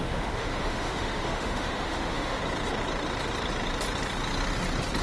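Steady road traffic noise, with a coach bus and vans running close by at street level and a constant low rumble.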